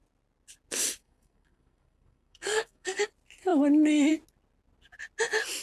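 A woman crying as she talks: a sharp sobbing intake of breath about a second in, then short, broken phrases of tearful speech.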